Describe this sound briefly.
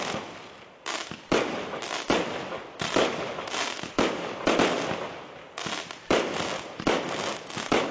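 Aerial firework shells bursting in a rapid, continuous barrage.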